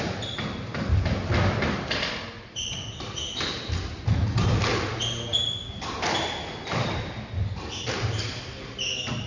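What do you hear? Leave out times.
Squash play in a walled court: the ball struck sharply again and again by racquets and off the walls, with low thuds and short squeaks of shoes on the wooden floor, all echoing.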